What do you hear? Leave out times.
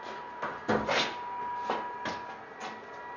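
A hammer striking a chisel against a forged scrap-steel canister billet held in a bench vise, cutting the canister off the billet. The strikes ring like metal.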